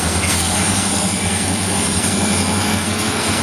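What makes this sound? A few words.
freight train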